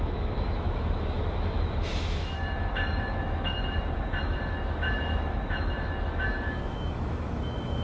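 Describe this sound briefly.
MPI MP36PH-3C diesel locomotive of a FrontRunner commuter train running slowly through a yard, with a steady low engine rumble.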